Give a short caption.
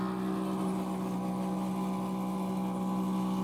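Electric motor of a home-built solar-powered lawn mower running with a steady hum, its pitch dipping briefly a few times.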